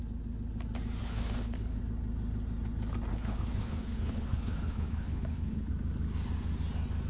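Land Rover Defender 90's 2.2-litre four-cylinder diesel engine idling steadily, heard from inside the cabin.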